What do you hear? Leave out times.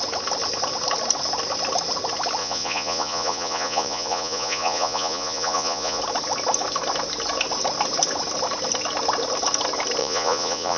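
Fish-tank water bubbling and trickling steadily, full of tiny crackles, over a steady hum.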